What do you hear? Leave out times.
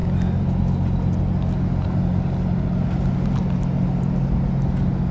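Boat engine idling, a steady low hum.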